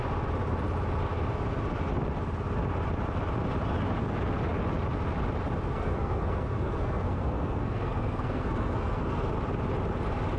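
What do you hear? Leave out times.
Motorcycle riding at a steady pace: engine running evenly under heavy wind noise on the action camera's microphone, with no changes in speed or pitch.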